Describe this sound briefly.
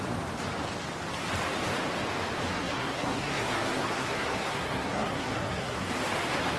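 Waves washing on a shore.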